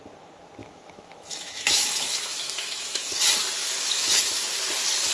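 Seasoned crappie fillets laid into hot tallow in a cast iron skillet: quiet at first, then a sudden sizzle about two seconds in as the first fillet hits the fat. The sizzle keeps going and swells again a few times as more fillets go in.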